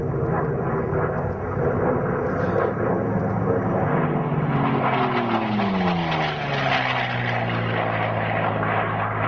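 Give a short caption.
Two low, fast fly-bys of Unlimited-class piston-engine propeller racing aircraft. The engine note swells loud and drops steeply in pitch as each one passes.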